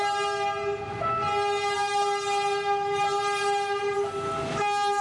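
Horn of PNR diesel locomotive No. 922 sounding several notes at once in one long blast, broken briefly near the end before it sounds again, as the locomotive approaches hauling its passenger train.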